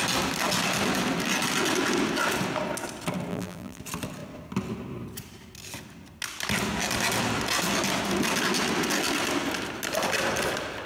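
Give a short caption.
A knife sawing through the plastic of a water bottle, with rapid scraping strokes in three long spells and short pauses between.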